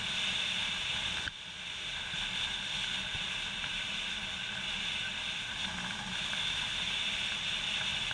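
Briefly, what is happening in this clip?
Motorcycle riding along at road speed: the engine runs steadily under loud wind rush on the microphone.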